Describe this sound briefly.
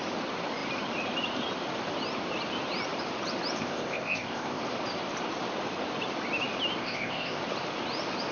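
Outdoor nature ambience: a steady rushing like running water.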